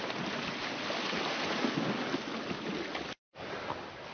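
Steady rush of wind on the microphone mixed with waves washing over a coral-rock shore. It cuts out for a split second about three and a half seconds in and comes back quieter.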